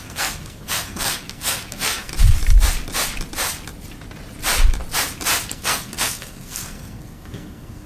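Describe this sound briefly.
Hand spray bottle misting houseplants.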